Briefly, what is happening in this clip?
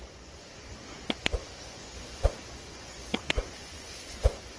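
Small scissors snipping several times at a kitten's matted fur, heard as sharp clicks, some in quick pairs.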